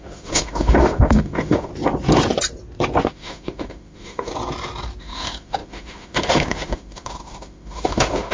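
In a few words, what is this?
scissors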